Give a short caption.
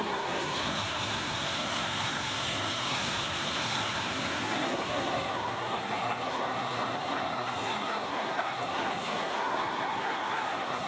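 Watercraft engine running steadily under rushing wind on the microphone and water noise.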